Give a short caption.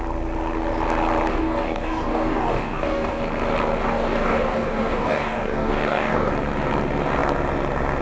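Electric motor and propeller of a small foam FPV plane running steadily in flight: a continuous buzzing drone with several steady tones over a rush of air noise.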